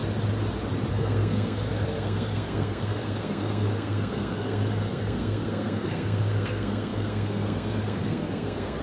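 Steady hiss with a low hum underneath, like a machine or fan running in the room.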